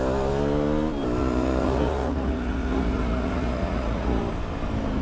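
KTM Duke 200's single-cylinder four-stroke engine through an aftermarket side-mount exhaust, heard from the bike while riding. The engine note climbs under throttle, drops sharply about a second in, then runs fairly steadily with a couple of brief dips.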